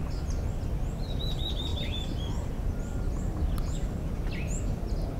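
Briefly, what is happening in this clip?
Several small birds chirping and calling.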